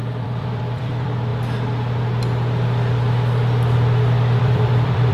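Steady low machine hum with an even whooshing noise over it, like a fan running, growing slowly louder.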